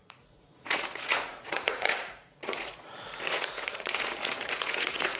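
Crinkling, crackling handling noise with scattered clicks as a handful of walnuts is taken for the soup, starting about half a second in.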